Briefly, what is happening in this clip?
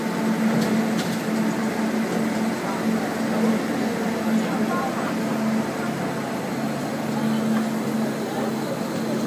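Steady hum of a rubber hose extrusion line running: the cooling trough's rows of small electric fans and the extruder drive, with a steady low drone.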